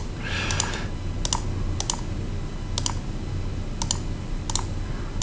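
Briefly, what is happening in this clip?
Computer mouse clicking.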